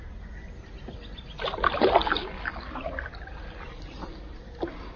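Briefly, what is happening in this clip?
Canoe paddle working in still water.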